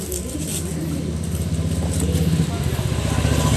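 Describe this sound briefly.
Small dog growling in play while mouthing at a hand, a low, steady growl that grows louder.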